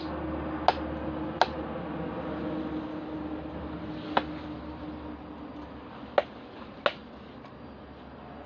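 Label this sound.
chisel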